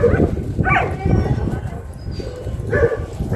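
German Shepherd dog barking in play: a quick pair of short barks at the start, then single barks about half a second in and near the end.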